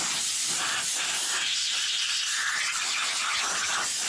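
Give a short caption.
Compressed-air blow gun blasting air over a transmission case to clear away grinding dust: a loud, steady hiss that dips briefly a few times as the trigger eases.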